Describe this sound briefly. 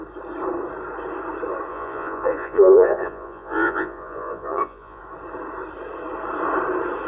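Yaesu transceiver's speaker receiving the 27 MHz CB band as it is tuned across frequencies: narrow, tinny hiss and static with distorted voices of distant stations coming and going. The band is open with strong long-distance propagation.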